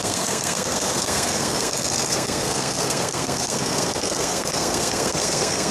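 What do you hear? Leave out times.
Onion and food frying in a pan on a camp stove: a steady sizzle with fine crackles.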